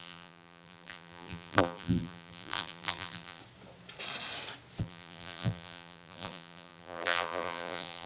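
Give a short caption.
Cardboard product box opened by hand: cardboard scraping and rubbing as the parts slide apart, with several short knocks and taps as the box is handled.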